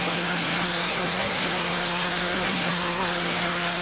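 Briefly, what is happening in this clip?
A radio-controlled model aircraft's motor and propeller, heard very close from an onboard camera: a loud, steady hum whose pitch steps down and back up several times as the throttle is moved, over a constant rush of air noise.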